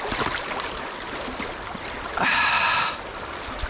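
River water rippling and flowing past close by, with one short, loud rasping sound about two and a half seconds in.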